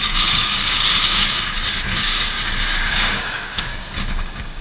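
Wind noise on a hood-mounted GoPro's microphone, with a pickup truck driving past on the highway about three and a half seconds in.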